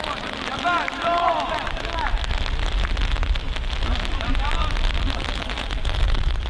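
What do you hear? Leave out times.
Steady hiss of rain falling on and around the microphone, with a low rumble of wind on the microphone at times and faint distant shouts now and then.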